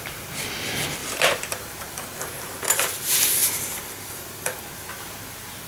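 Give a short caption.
Handling noises while a chinstrap is fitted to the side rosette of a WWI M1915 pickelhaube.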